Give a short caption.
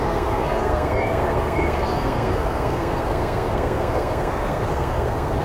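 Freight train of tank wagons rolling away into the distance, a steady rumble of wheels on rails.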